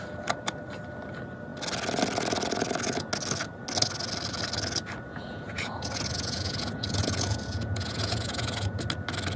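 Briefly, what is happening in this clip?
A fibre pen's bristles scrubbing across the painted plastic body of an N gauge model brake van, brushing off weathering paint. The sound is a faint scratchy rubbing in short bouts with brief pauses between.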